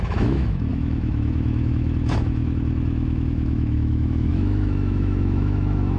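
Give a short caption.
Yamaha FJ1200's air-cooled inline-four engine running under way.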